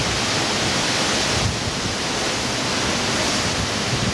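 Hurricane-force wind with driving rain, a steady rushing noise with no breaks.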